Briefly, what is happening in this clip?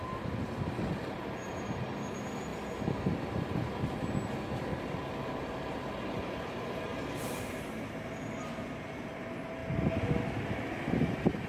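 Steady urban road traffic noise.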